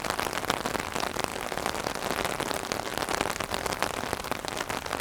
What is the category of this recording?
Soundscapes > Nature